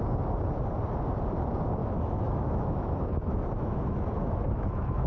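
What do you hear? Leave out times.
Steady low rumble of wind buffeting an action camera's microphone, with rushing water, as a windsurf board planes at high speed.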